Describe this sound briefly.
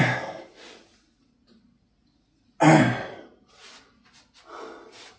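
A man breathing hard through a set of barbell back squats.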